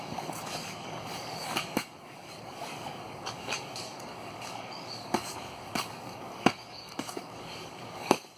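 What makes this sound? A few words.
practice spear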